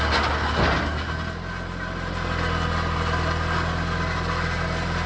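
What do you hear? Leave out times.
Mahindra eMax compact tractor's diesel engine running steadily at idle.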